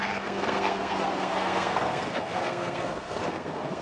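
Black Hawk-type military helicopter flying low past, its rotor blades chopping rapidly and steadily over the engine noise.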